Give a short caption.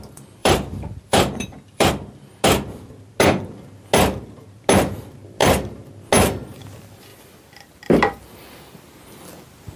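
A wooden wedge being driven into the glued kerf of a green-wood mallet handle.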